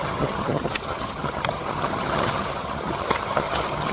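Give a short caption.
Storm wind and driving rain with hail: a steady rush with scattered sharp ticks.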